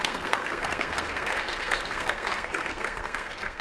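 Audience applause, many people clapping steadily, dying away near the end.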